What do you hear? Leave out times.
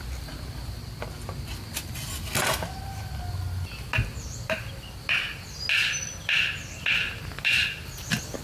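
A metal hoe chopping into dry tilled soil: one hard strike.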